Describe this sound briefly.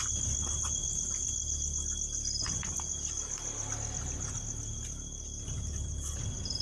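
Night insects, crickets, trilling in a steady high-pitched pulsing chorus.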